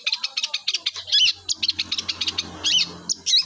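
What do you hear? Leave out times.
Caged long-tailed shrike (cendet) singing.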